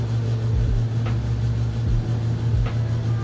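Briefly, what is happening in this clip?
Steady low electrical hum from a TIG welder being used to tack a steel bracket.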